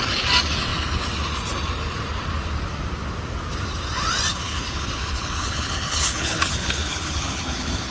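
Arrma Felony 6S RC car running. There is a loud burst of noise right at the start and a short rising motor whine about four seconds in.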